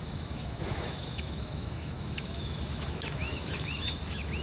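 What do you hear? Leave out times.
Riverside ambience: a steady high insect buzz over a low rumble.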